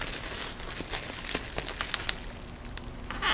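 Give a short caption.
Plastic bubble wrap crinkling and rustling as it is handled and cut open with an X-Acto knife.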